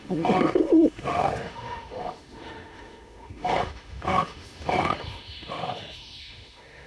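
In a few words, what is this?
farm animals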